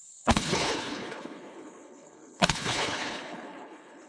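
Two 12-gauge shotgun shots fired with buckshot, about two seconds apart, the first about half a second in. Each report echoes and dies away over a second or more.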